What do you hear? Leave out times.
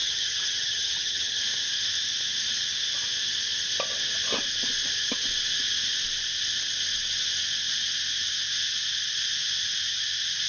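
A dense chorus of insects gives a steady, high-pitched drone throughout. Under it come a few faint knocks and clinks as a metal pot and firewood are handled at a campfire.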